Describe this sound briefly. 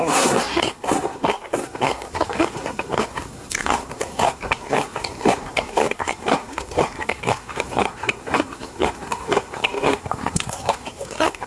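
Close-miked chewing of pressed pork slices and seasoned dried radish strips: a dense run of short, crunchy bites and chews.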